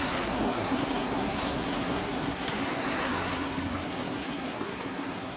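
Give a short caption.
Steady rain falling on a city street: a dense, even hiss that swells and eases.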